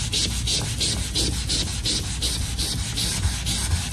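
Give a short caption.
Melamine foam sponge (magic eraser) scrubbed hard back and forth on a painted wall: a quick, even run of scrubbing strokes.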